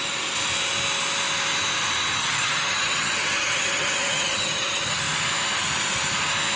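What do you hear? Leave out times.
BISSELL CrossWave wet/dry vacuum-mop running steadily, with a motor whine over the rush of suction and the brush roll, as it picks up sticky paw prints and pet hair from a hard floor.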